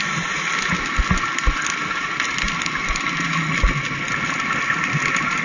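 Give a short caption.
Underwater ambience among the legs of an offshore oil platform: a steady hum of several tones with scattered clicks and knocks, and now and then a swell of bubbling from scuba divers' exhalations.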